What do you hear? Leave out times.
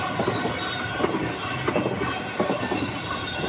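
Container freight train's wagons rolling past at close range: a steady rumble of steel wheels on the rails, with repeated clicks over the rail joints and a thin, steady wheel squeal above it.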